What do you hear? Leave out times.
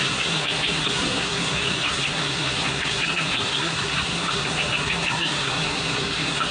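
Chickens clucking and peeping softly as they forage, in short scattered calls.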